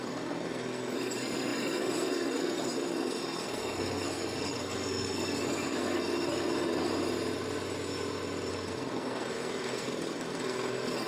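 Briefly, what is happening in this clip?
Jackhammer breaking up the road in street road work.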